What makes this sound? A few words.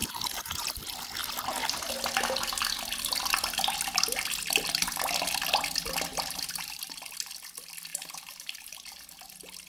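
water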